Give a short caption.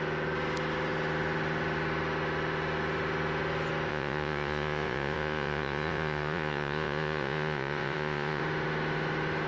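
Tour boat's engine running at a steady, even pitch for the whole stretch, over a steady rush of churning water.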